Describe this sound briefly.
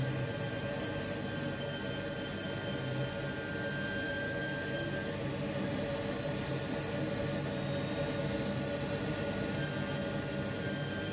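CNC milling machine's spindle running steadily as it mills an insole out of a blank: a constant whine of several steady tones over an even mechanical rush.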